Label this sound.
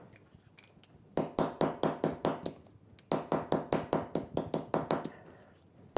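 hammer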